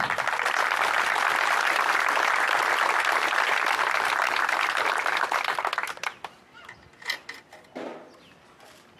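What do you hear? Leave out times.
Audience applauding.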